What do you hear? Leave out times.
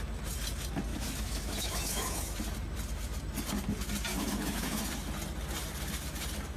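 A Bunting stainless-steel separation conveyor running with a steady low motor hum. Shredded scrap metal clatters and clinks along the belt and falls past the high-intensity magnetic drum.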